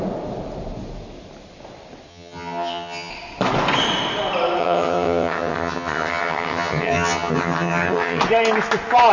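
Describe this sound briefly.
Real tennis ball play in an indoor court: separate sharp knocks of the solid ball off racquets and walls, each echoing in the hall.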